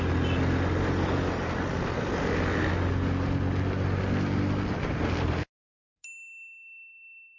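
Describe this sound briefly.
Motorcycle engine running steadily with road and wind noise.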